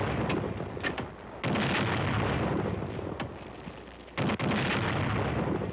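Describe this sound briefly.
Artillery barrage.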